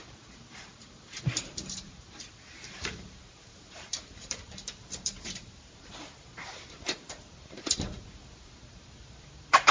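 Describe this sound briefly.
Bulldog puppy's paws and claws tapping and scratching against a mirrored sliding closet door: scattered light clicks and knocks.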